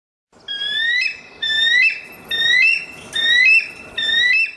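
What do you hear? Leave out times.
A bird calling.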